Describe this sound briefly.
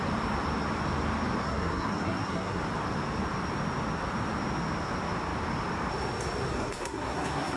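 Steady outdoor background noise with a traffic-like rumble.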